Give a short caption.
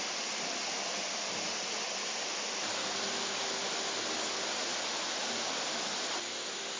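The Haha no Shirataki waterfall: water falling onto rock in a steady rushing hiss.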